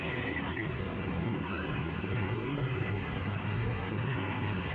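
Loaded tandem-axle cargo truck driving past close by, its diesel engine and tyres giving a steady, even rumble over the road traffic.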